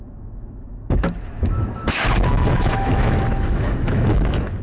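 Car collision heard from the dashcam inside the car: steady road noise, then a hard knock about a second in, and from about two seconds in a loud, sustained crash of crunching and scraping with repeated sharp knocks, cut off abruptly at the end.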